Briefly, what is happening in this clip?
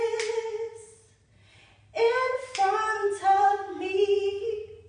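A woman singing a cappella.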